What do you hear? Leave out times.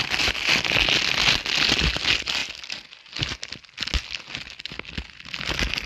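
Plastic shrink-wrap being picked at and peeled off a Blu-ray case.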